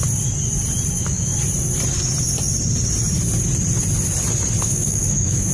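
Insects calling: a steady high buzz, with a second higher pulsing call about three times every two seconds, over a low rumble.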